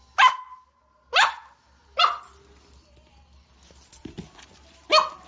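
Corgi barking: three sharp barks about a second apart, then after a pause another bark, with a few soft thumps around it.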